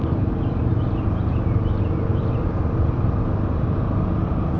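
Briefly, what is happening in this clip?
Steady mechanical hum of running engines, like idling vehicles or generators.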